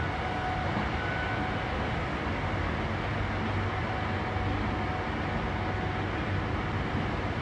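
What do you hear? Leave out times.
Sanyo Electric Railway train heard from inside the front car, gaining speed: the electric traction drive whines in a few tones that climb slowly and evenly in pitch over a steady rumble of wheels on rail.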